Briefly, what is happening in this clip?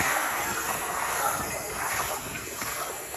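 Garden hose spraying water into a plastic bucket of soapy water, a steady splashing hiss that churns up suds.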